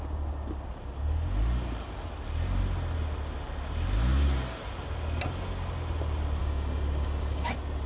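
Jeep Wrangler JK's engine revving up and down repeatedly while off-roading, loudest about four and a half seconds in, with two sharp knocks about five and a half and seven and a half seconds in.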